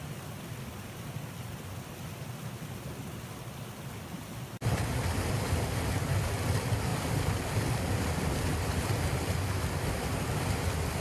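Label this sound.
creek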